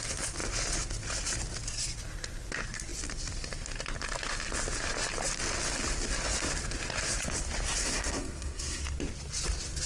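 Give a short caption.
Gym chalk crushed and squeezed by hand: dry, crunchy crumbling of chalk blocks and powder, with many scattered sharp snaps as pieces break apart.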